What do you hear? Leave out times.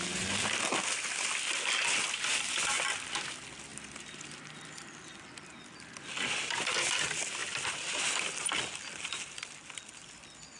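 Bubble wrap and plastic packaging crinkling and rustling as fishing rods are unwrapped and pulled out.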